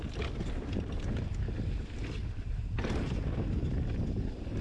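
Wind buffeting the microphone on a moving mountain bike, over tyres rolling on a dirt singletrack and frequent short clicks and rattles from the bike, with one louder knock about three seconds in.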